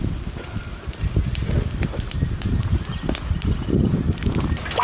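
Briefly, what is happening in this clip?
Open wood fire burning under a large cooking pot.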